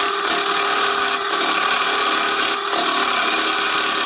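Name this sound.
wood lathe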